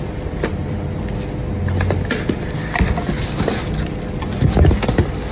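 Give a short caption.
Plastic jars being lifted out of a cardboard box and set down and stacked on a table, with rustling of the packaging and a series of sharp knocks, several of them louder. A faint steady hum runs underneath.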